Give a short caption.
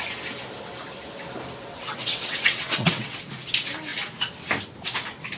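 Water splashing and pouring around a bucket of water and a running garden hose as a young monkey is bathed.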